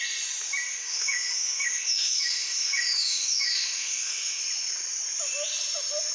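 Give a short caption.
Tropical forest ambience fading in.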